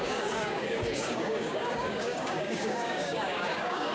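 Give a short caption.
Many students talking at once in a large lecture hall: a steady babble of overlapping conversations with no single voice standing out.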